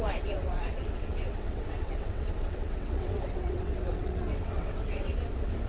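City bus's diesel engine running with a steady low rumble, heard from inside the passenger cabin.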